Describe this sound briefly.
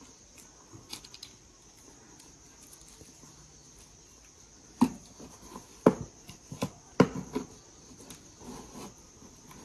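Scattered light taps, clicks and scratches as a kitten bats and bites at a metal pen and paws the cardboard shoebox it sits on, some in quick clusters, over a faint steady high-pitched whine.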